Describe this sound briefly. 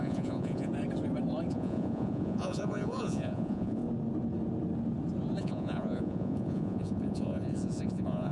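BMW M240i's B58 turbocharged straight-six heard from inside the cabin under way, its revs climbing and dropping several times as the car accelerates and eases off.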